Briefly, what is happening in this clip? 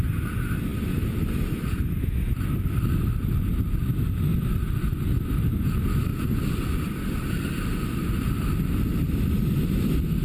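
Wind rushing over a paraglider-mounted camera's microphone in flight, a loud steady low rumble.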